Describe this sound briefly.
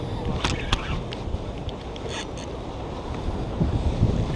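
Wind buffeting the microphone, with scattered sharp clicks and knocks as a spinning reel is cranked and handled.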